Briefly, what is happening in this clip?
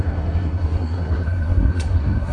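GMD SD40 diesel-electric locomotive.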